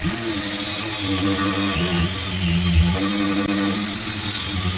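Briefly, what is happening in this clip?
Angle grinder with a wire brush wheel scrubbing rust off a steel spade blade, run in several bursts with short pauses.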